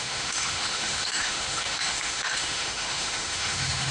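Eel pieces, potatoes and ginger-garlic paste sizzling in oil in a metal kadai while a metal spatula stirs and scrapes them. The spatula clicks against the pan a few times over a steady frying hiss.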